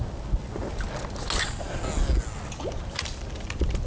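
A few sharp clicks and knocks from fishing tackle being handled while a lure is worked, the clearest about one and a half and three seconds in, over a low rumble.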